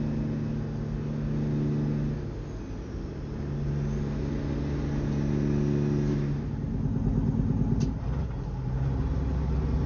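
Semi truck's diesel engine running while driving, its pitch dropping about two seconds in and its sound changing again a little past halfway.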